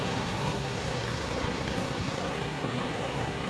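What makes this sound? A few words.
truck engine, pressure washer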